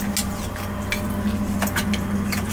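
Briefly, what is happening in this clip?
Raw meat being handled and cut with knives over a plastic basin: soft wet handling and scattered small clicks.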